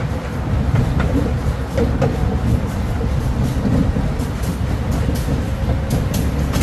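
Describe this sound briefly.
Miniature-scale ride-on train rolling along its track: a steady low rumble of the cars and wheels.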